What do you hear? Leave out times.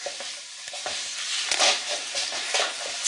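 Rope being pulled and slid into place, a rustling hiss broken by several quick, sharp swishes.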